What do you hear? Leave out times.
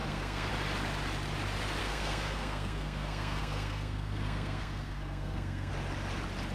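A small motorboat's engine running steadily under way, with water rushing and splashing at the hull and wind buffeting the microphone.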